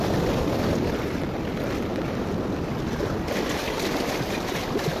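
Floodwater flowing over a road and through flooded fields: a steady rushing of water, a little louder in the first second.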